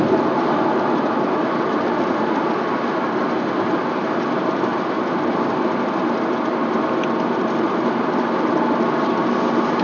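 Steady road and engine noise of a car driving at a constant speed, heard from inside the cabin.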